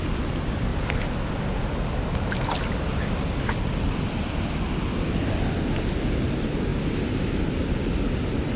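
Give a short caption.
Creek water rushing steadily over a shallow riffle.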